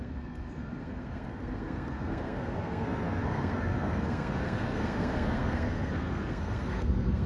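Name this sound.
road traffic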